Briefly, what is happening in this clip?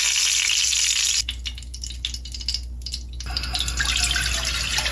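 Hot oil sizzling and crackling as rice-paper-wrapped pork pieces (guobaorou) shallow-fry in a small square pan.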